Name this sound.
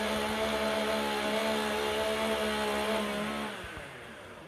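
chainsaw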